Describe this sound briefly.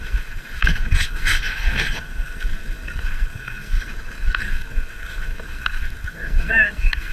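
Skate skis and poles working on groomed snow in a steady stride.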